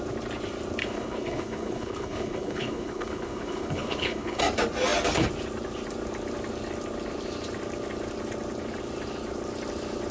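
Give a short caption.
Butter and garlic heating in a nonstick frying pan, a faint steady sizzle over a constant hum.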